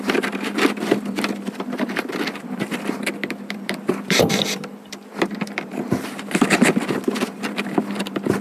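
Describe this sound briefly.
Needle and thread drawn through fabric stretched taut in a wooden embroidery hoop, with hands rustling sequined tulle: irregular soft scratches, rustles and crinkles over a steady low hum.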